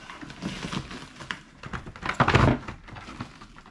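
Cardboard boxes being shifted by hand: rustling and scraping of cardboard and packing tape, with a louder scrape and bump about two and a half seconds in.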